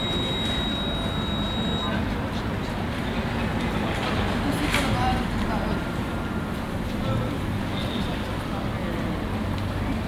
Jaffa St, Jerusalem, Israel - Jaffa St. Jerusalem
Jaffa St. Jerusalem
Tram station
Recoded by Hila Bar-Haim
מחוז ירושלים, ישראל, November 2019